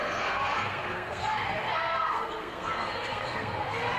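Game-floor sound of women's college basketball: a ball dribbled on the hardwood court and several short high squeaks from sneakers as players cut, under faint voices from the players and crowd.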